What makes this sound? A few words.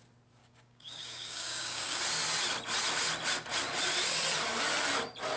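drill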